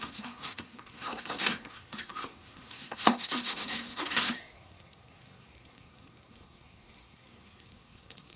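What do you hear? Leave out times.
A metal pizza peel scraping and rasping across the stone floor of a gas-fired Roccbox pizza oven in two spells.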